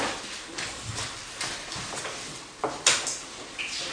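Scattered clicks and knocks over a faint rustle as papers and small objects are handled at tables, about six in all, the loudest about three seconds in.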